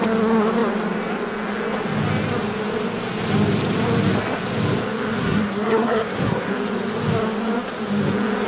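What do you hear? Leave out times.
Bumblebee buzzing steadily.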